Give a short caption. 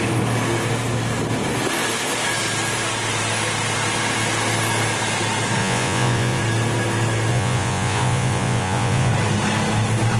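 Built Cummins diesel in a Dodge Ram on tractor tires working hard in deep mud, held at steady high revs.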